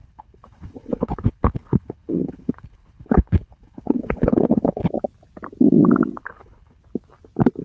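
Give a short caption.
Gurgling bowel sounds from the large intestine: irregular gurgles and short crackling pops.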